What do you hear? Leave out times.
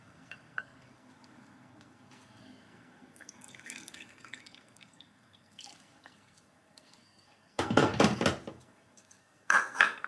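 Bread dough being started by hand in a glass mixing bowl.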